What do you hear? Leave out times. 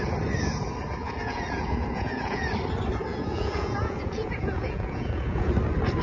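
Indoor roller coaster train running on its track in the dark, a loud steady rumble.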